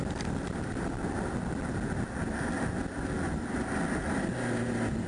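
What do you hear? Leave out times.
Car engine pulling hard uphill with heavy road and wind noise. Its drone steps up and down in pitch several times as it accelerates.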